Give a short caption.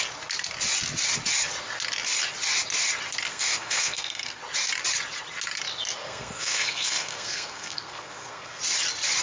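Aerosol spray paint can hissing as silver base coat is sprayed onto a diecast model car body.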